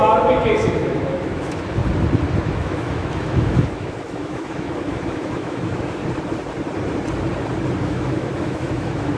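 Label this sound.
man speaking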